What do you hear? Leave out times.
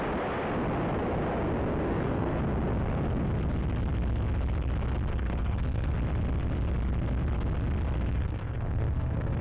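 1940 Waco biplane in flight, heard from the open cockpit: the steady, loud drone of its radial engine and propeller under a constant rush of wind.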